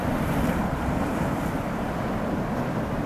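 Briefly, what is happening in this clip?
Sea waves breaking and washing over shoreline rocks, a continuous surf rush, with wind buffeting the microphone.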